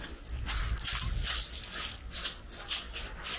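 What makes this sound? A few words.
footsteps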